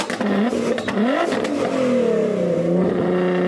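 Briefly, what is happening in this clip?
Nissan GT-R R35's twin-turbo V6 revved hard while stationary, in quick blips that climb and drop away with sharp crackling from the exhaust between them.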